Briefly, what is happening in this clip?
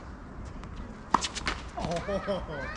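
Tennis rallying on an outdoor hard court: sharp pops of rackets striking the ball and the ball bouncing, at irregular intervals, with voices in the gaps.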